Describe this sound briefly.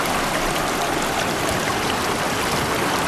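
Shallow stream flowing over pebbles: a steady, even rush of running water.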